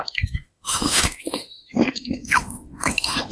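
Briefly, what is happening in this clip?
Repeated crunchy bites into a frozen yellow watermelon ice bar and chewing of the icy pieces, with many sharp wet mouth clicks.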